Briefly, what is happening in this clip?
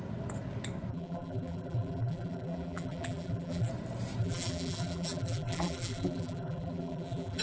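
Kitchen handling sounds as salt is added to meat in a ceramic bowl: a plastic bag rustling and a spoon clinking a few times against dishes and a glass jar, over a steady low hum.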